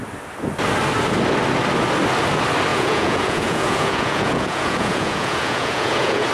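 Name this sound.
wind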